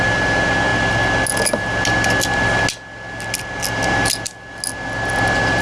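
Short, sharp metal-on-metal clicks and taps, about ten scattered between about one and five seconds in, as a small metal tool pushes the hammer pin out of the side of a WE G39 gas blowback rifle's trigger assembly.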